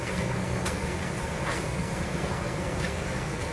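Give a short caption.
Steady low rumble of running kitchen equipment, with a few faint ticks and taps scattered through it.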